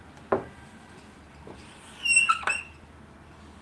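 Marker squeaking against a whiteboard in a few short, high-pitched strokes a little past halfway, with a fainter stroke sound earlier.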